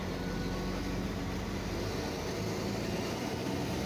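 Mercedes-Benz O500UA articulated city bus's rear-mounted OM 457 LA inline-six diesel with a free-flowing (open) exhaust, running with a steady, loud note, heard from inside the passenger cabin.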